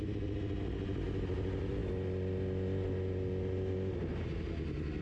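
Sport motorcycle engine running at low revs as the bike rolls slowly, heard from on board. The note rises slightly about one and a half seconds in and eases back down about three and a half seconds in.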